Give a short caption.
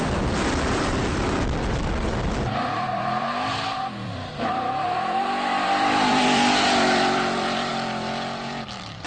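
Chevrolet pickup's ZZ572 big-block V8 revving and driving past in several separate passes, its pitch climbing and falling with each rev and breaking off abruptly between passes.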